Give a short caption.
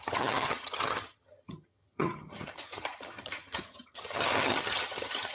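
Plastic food packaging crinkling and rustling in several bursts as it is handled and opened, with small clicks and knocks between.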